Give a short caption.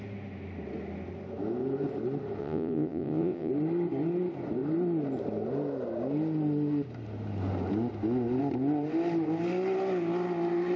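Can-Am Maverick X3 XRS side-by-side's turbocharged three-cylinder engine revving hard.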